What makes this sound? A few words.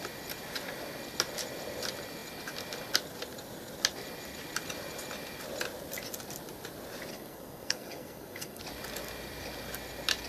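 cable handling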